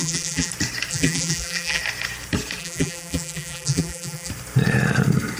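Scattered, irregular clicks of computer keyboard keys, as used for shortcuts while digitally painting. A brief low hum of a voice about five seconds in.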